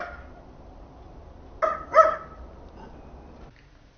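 A dog barking: a faint bark just after the start, then two loud, short barks in quick succession a little after halfway. A steady background noise runs beneath and cuts off suddenly near the end.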